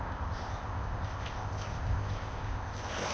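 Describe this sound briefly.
Shallow river water running and rippling, with wind rumbling on the microphone.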